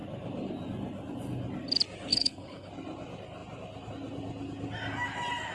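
A rooster crowing in the background near the end, over a low steady rumble. About one and a half seconds in come two short, sharp, high squeaks close together, the loudest sounds here.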